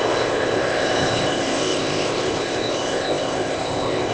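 Electric hand mixer running at a steady speed with a constant whir, its twin beaters whisking cake batter with flour just added.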